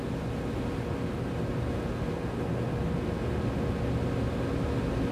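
Steady machinery drone: a low hum with a few steady tones over an even rushing noise, growing slightly louder, with no knocks or tool sounds.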